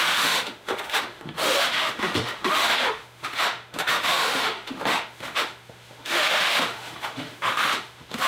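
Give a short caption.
Steel trowel scraping thin-set mortar over a plywood subfloor in repeated back-and-forth strokes, the flat back of the trowel burning a first thin layer into the wood.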